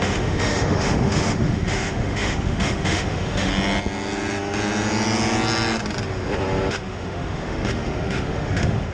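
Two-stroke 125 cc motorcycle engines, the Aprilia RS 125 carrying the camera and the KTM EXC 125 riding ahead, revving hard and climbing in pitch through the gears, over heavy wind rush on the microphone. The sound cuts out for an instant about eight and a half seconds in, then an engine runs at low revs.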